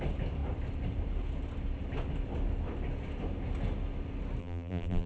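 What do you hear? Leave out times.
Passenger train running along the track, heard from inside the carriage.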